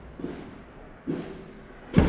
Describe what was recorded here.
Firefighters_music_band, drums, water, river, Arcos_de_Valdevez